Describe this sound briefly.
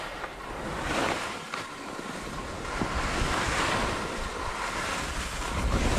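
Skis hissing and scraping across firm snow, swelling with each turn, with wind rumbling on the microphone.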